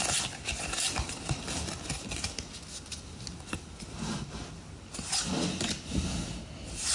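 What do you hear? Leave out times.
Pokémon trading cards being slid one by one across a stack held in the hands: faint, irregular scrapes and flicks of card stock rubbing on card stock.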